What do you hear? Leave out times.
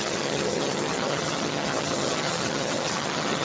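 Lathe cold-winding heavy gauge round wire into a large torsion spring: a steady, even machine noise.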